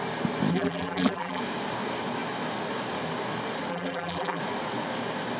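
Laser engraver running mid-engraving: a steady whir of its fans and moving laser head as it engraves black marble. A few soft knocks come about half a second in.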